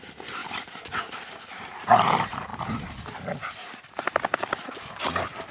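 A Doberman and a wolf play-fighting, with rough dog play-growls and scuffling on dirt. There is a loud snarling burst about two seconds in, and a quick rattling run of pulses about four and a half seconds in.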